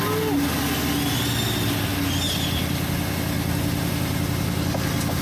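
Bentley Continental's twin-turbo V8 idling steadily, just after a rev, with a brief rise in level about half a second in.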